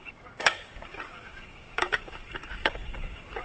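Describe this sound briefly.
Camping gear being handled and packed up: scattered sharp clicks and knocks.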